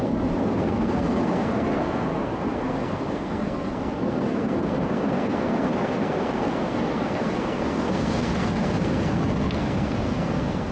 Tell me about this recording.
Sound of the waves, wind, Wave impact produces rolling stones, Zoom H2n MS+XY